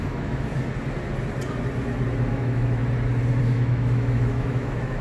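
A steady low hum over a faint hiss, swelling a little in the middle.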